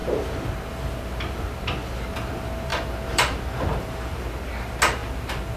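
Sparse wooden clicks and knocks from the frame of a reproduction folding field bed as its parts are handled and fitted together, a few light taps and two sharper knocks a second or two apart.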